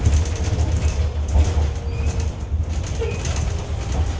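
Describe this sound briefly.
Cabin noise of a city transit bus under way: a steady low rumble from the engine and drivetrain with a faint steady whine, and light rattles from the bus body.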